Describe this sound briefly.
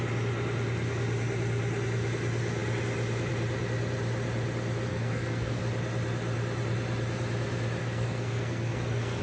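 Ferry boat's engine running steadily: a loud, even low drone with a constant hum, heard from on deck.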